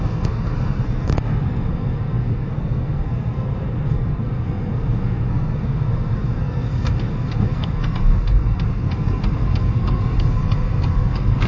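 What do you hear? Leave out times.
Car cabin noise while driving.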